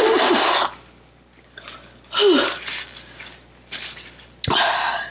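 A woman blowing her runny nose into a tissue and breathing out in hard, noisy gasps, one with a short falling groan, with a sharp click about three-quarters of the way through. Her nose is running from the burn of an extremely hot gumball.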